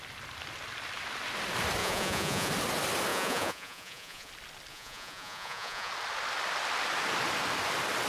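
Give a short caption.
Small waves breaking on a shingle beach and drawing back.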